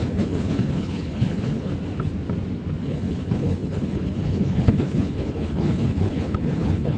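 New York City Q subway train running across the Manhattan Bridge, heard from inside the car: a steady low rumble of wheels on the track, with a few scattered light clicks.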